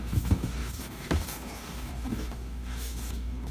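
Cardboard box being handled and shifted: light rubbing and scraping with a few sharp knocks, the loudest about a second in, over a steady low hum.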